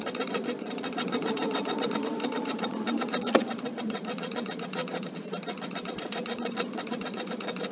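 Hand scraper cutting the cast-iron bed ways of a Holbrook lathe, a fast, even run of short scraping strokes. The freshly turned sharp tip cuts cleanly, in finishing passes for a smooth surface after roughing down.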